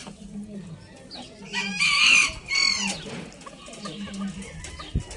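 Chickens calling: a rooster crows about two seconds in, and there is more clucking and calling near the end.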